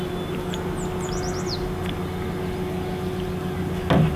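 Steady low mechanical hum, like a distant engine running, with a bird giving a quick run of short falling chirps about a second in. A single sharp knock near the end is the loudest sound.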